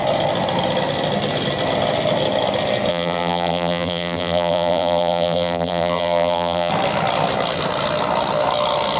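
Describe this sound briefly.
HO-scale model trains, among them a cast brass Bowser 4-8-2, running on the track. Their small electric motors and gears whir steadily and the wheels rattle on the rails.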